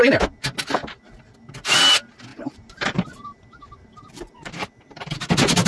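Cordless drill running in short bursts as it drives screws into a metal wall bracket: a brief run about two seconds in and a longer, louder run of just over a second near the end. In between are clicks and knocks from handling the metal bracket.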